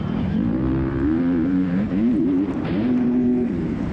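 On-board sound of a Kawasaki KX250 four-stroke motocross bike's single-cylinder engine racing on a dirt track: the revs rise and fall several times as the throttle is worked through the gears, hold steady briefly near the end, then drop, over steady wind rush.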